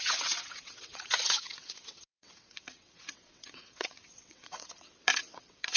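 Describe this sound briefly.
A large knife blade cutting and whittling a green bamboo tube.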